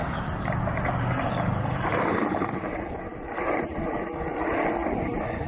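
City street noise: a low steady engine hum of traffic, then, from about two seconds in, louder uneven rushing with wind on the microphone.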